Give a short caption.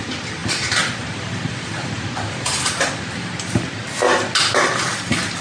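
Wooden chopsticks clicking and scraping against a plate of fried noodles in scattered light taps.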